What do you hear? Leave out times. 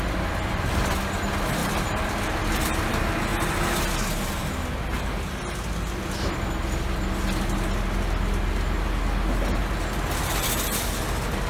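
Inside a city bus on the move: engine and road rumble that swells and eases as the bus drives, with a faint steady whine from the drivetrain.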